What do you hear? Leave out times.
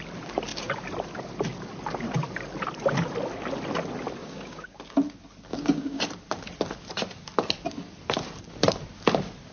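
Footsteps and irregular wooden knocks and thuds as workers carry and set down wooden tubs.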